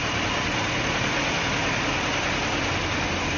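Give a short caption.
Cabin noise of a 1996 Mitsubishi 120 PS diesel bus on the move, with the engine running under road noise.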